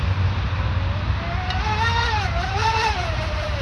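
Twin brushless inrunner motors of an RC speedboat whining as it runs on the water, the pitch rising and falling twice with the throttle before fading near the end, over a steady low rumble.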